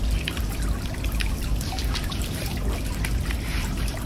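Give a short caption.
Paper card being handled and folded.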